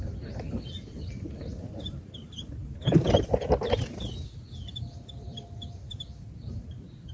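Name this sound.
animal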